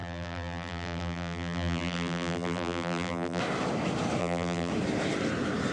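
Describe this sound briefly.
Boeing 737-800's twin CFM56-7B turbofan engines at takeoff thrust as the jet climbs away.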